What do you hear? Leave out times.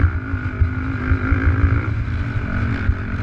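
Race quad's engine running hard at high revs, its pitch rising and falling with the throttle.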